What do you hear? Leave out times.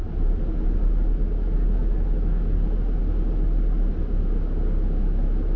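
Steady low rumble of a double-decker bus's engine and running gear, heard from inside the bus.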